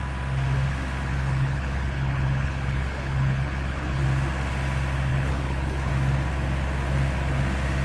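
Tractor engine running steadily as the tractor works a field with a rear-mounted rotary tiller, a low hum that pulses about twice a second, with a faint steady whine above it.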